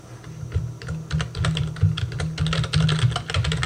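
Computer keyboard being typed on: a quick run of light keystrokes, starting about half a second in and running for roughly three seconds, as an email address is typed.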